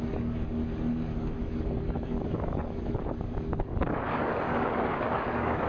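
Motorboat engine running steadily under way, with wind buffeting the microphone; about two-thirds of the way through the wind and rushing noise grows markedly louder.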